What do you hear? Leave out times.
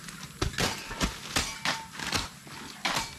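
Hoes chopping into soil, several people working at once.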